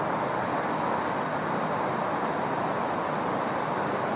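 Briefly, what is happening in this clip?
Northern Class 769 bi-mode multiple unit approaching slowly, a steady running noise from the train.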